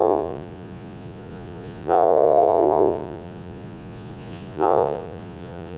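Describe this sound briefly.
Dog barking in an animal-shelter kennel.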